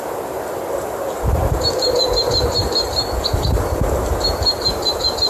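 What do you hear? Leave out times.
Crossbills calling: two quick runs of short, high chip notes, about eight notes each.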